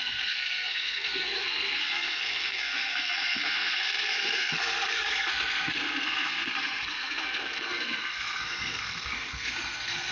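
Märklin HO-scale model train running past on the track: a steady whirring rattle of the motor and wheels, with scattered clicks.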